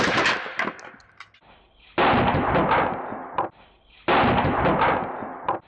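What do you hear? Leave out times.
Sledgehammer smashing a wooden paddle resting on cinder blocks: a few light knocks, a sharp crack.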